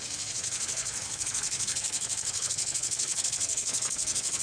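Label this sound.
insects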